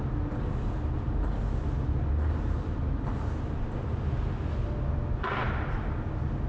Vabaduse väljak, Tallinn, Estonia - Cleaning of carpets
Workers cleaning carpets in courtyard, someone is practicing piano, tram sound from far away